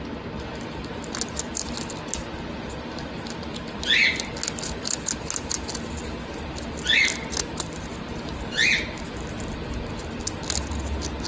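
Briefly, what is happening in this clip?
An albino mink crunching dry kibble: quick, irregular crisp clicks of chewing, in runs.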